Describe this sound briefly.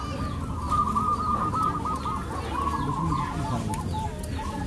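Zebra doves (perkutut) cooing in a chorus: rapid trilled cooing phrases overlap with hardly a break, over a steady low background rumble.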